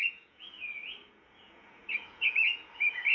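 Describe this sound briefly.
Red-billed leiothrix (Pekin robin) singing in long, fast runs of short chirping notes.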